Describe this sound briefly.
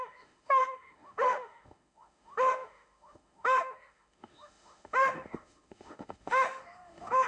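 A dog barking repeatedly: about fourteen short, high-pitched barks, many coming in quick pairs or threes, with short gaps between the groups.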